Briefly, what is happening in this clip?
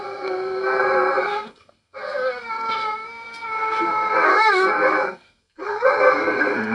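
A dog howling and crying in nine long, wavering wails with short breaks between them; the third wail slides steeply down in pitch.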